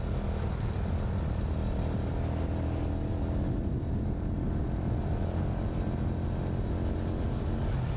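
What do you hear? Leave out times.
A vehicle engine running under way, its pitch rising and falling several times as the throttle changes, over a steady low rumble.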